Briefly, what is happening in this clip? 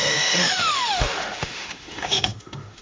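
Power tool driving the bolt of a tailpipe expander in several bursts, spinning up and winding down, as the exhaust pipe end is flared out.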